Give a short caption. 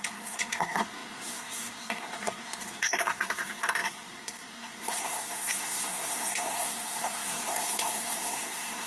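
Dishes and cutlery clinking and clattering.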